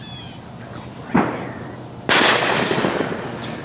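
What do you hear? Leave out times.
Shotgun shots fired across a marsh: seven sharp reports, one a quick double.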